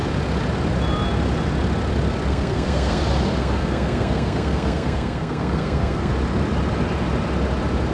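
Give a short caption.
A car engine idling steadily, a low rumble under the even hiss of assembly-hall noise.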